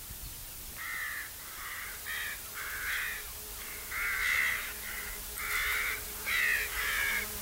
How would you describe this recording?
end of 'soundwalk' with binaurals from end of West Bay path, amusement hall at caravan park, water-gate into harbour from the bridge.